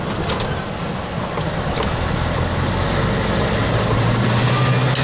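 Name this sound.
truck engine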